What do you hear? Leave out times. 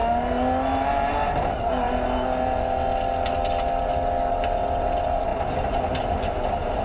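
BMW 325 Group A rally car's straight-six engine pulling hard at high revs, heard inside the cabin over heavy road noise.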